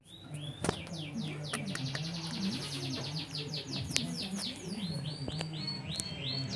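Begging chirps of a very young lovebird chick being spoon-fed: repeated short high cheeps, some falling and some rising, with a fast run of chirps about one and a half seconds in. A low hum runs underneath, and there are a few sharp clicks.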